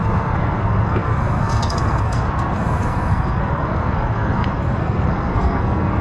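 Steady low background rumble that holds an even level, with no distinct events.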